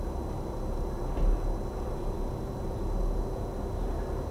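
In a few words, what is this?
background noise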